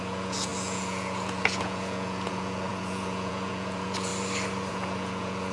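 Pages of a printed booklet being turned by hand: two soft paper swishes and a light tap, over a steady low hum.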